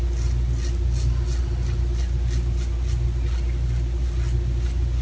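Parker Variant adjustable safety razor with a Big Ben blade scraping through a day's stubble under lather in a quick series of short, faint, scratchy strokes: the first pass with the grain, cutting smoothly.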